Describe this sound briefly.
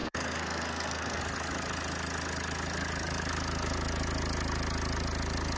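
A few light clicks of hand tools.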